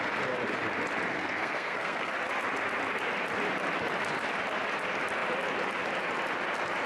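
Steady applause, many hands clapping at once.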